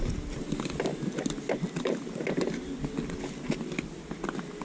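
A run of irregular light clicks and knocks, clustered about a second and a half to two and a half seconds in, over faint background noise.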